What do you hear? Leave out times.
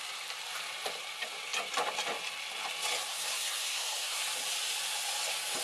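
Leftover vegetables sizzling in a frying pan on a gas stove while a plastic slotted spatula stirs and scrapes them.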